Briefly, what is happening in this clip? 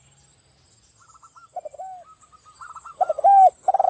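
A spotted dove and a zebra dove calling together.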